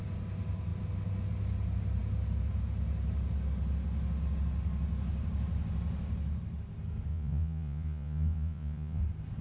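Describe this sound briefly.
Steady low rumble of road and engine noise heard inside a coach cruising along a motorway.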